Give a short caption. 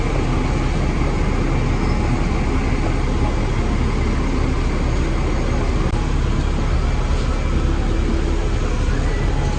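Double-decker electric tram running steadily along its rails, a low even rumble heard from on board the upper deck.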